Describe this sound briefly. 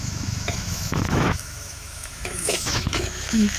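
A spoon stirring and scraping chopped cabbage frying in oil in a clay pot.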